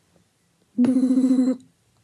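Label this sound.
voice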